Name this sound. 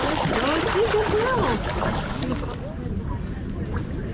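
water splashing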